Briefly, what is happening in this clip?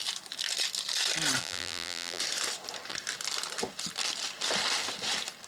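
Foil trading-card pack being torn open and its wrapper crinkled as the cards are pulled out.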